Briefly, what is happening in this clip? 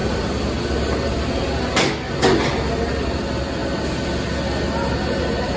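Steady machine noise of a PVC pipe extrusion line running, a constant din with a low hum.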